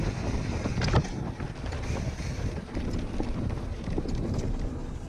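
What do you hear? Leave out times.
Mountain bike riding fast down a rocky dirt trail: wind buffeting the camera's microphone over the rumble of tyres on loose stones and gravel.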